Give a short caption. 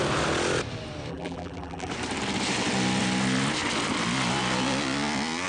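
Enduro dirt bike engines revving up and down again and again as the bikes ride through shallow water, with water splashing.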